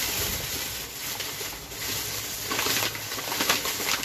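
Thin plastic carrier bags rustling and crinkling as they are handled, with sharper crackles near the end.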